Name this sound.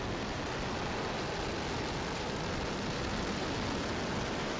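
rocket engine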